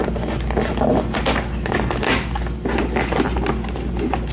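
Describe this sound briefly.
Printed cardboard sleeve rustling and scraping as hands slide it off a boxed set, with a few sharper crackles along the way.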